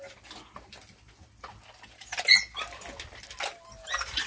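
A dog eating dry kibble from a bowl, with scattered small crunches and clicks. A brief high chirp comes about halfway through.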